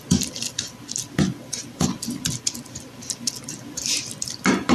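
Spatula knocking and scraping against a pan while stirring grated carrots: scattered light clicks, a short scrape about four seconds in, and a quick cluster of louder knocks near the end.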